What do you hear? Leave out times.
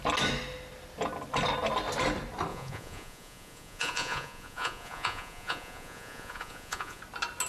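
Steel guardrail post clamp being handled and cranked tight onto a plywood parapet wall: irregular metallic clicks, clanks and knocks in clusters.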